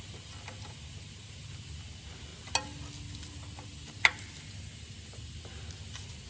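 Two sharp metallic clicks about a second and a half apart, from a spanner working the high-pressure fuel pipe union nuts on a Renault 1.5 dCi engine, over a low steady hum.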